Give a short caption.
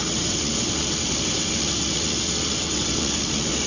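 Fishing boat's engine running steadily under way, with water rushing and splashing along the wooden hull.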